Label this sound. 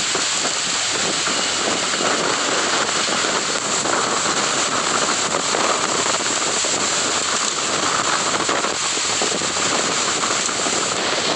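wind and rain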